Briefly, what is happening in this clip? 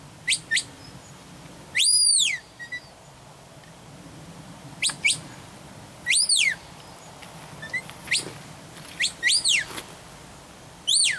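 Sheepdog handler's whistle commands directing a herding dog.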